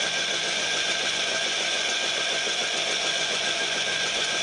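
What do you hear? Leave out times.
Charcoal briquette extruder driven by a 5 hp electric motor, running steadily as it pushes out briquette logs: an even, unchanging machine drone with several high steady tones.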